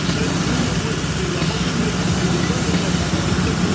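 A motor running steadily: a constant low hum with a hiss over it.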